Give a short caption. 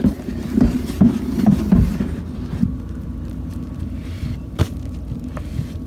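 Soapy sponge being squeezed in thick suds: wet crackling and clicking of foam.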